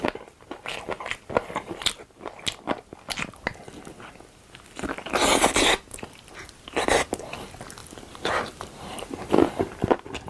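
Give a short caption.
Close-miked eating of sauce-glazed fried chicken drumsticks: biting, crunching and wet chewing.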